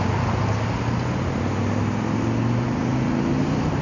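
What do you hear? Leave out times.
Steady road traffic noise from a busy expressway.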